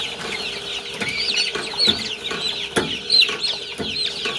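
A crowd of young chicks peeping continuously, many short high chirps overlapping, with sharp clicks now and then and a faint steady hum underneath.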